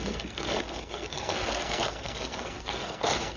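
A package's wrapping rustling and crinkling as it is handled and opened, with one sharp, louder crackle about three seconds in.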